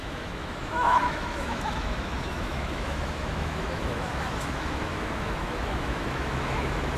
I have been conducting these recordings as an observer however sometimes my kindliness gets the better of me to help someone out. In this situation, I disregarded all the measures I have put in place to protect myself from the spread of Covid-19 and wanted to help a tourist capture his time in front of Belfast City Hall. Only after did I realize what I had done and cleaned my hands and equipment. Naturally, we are beings of interaction and I have not interacted with strangers in close to 5 months, it felt needed to help, to feel human again. It also changes my overall project from not only being observation but interactive audio soundscape journalism.
Northern Ireland, United Kingdom, 4 July 2020, 16:30